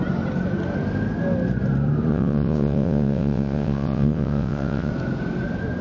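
Emergency vehicle siren wailing, slowly rising and falling twice, over the steady noise of city traffic.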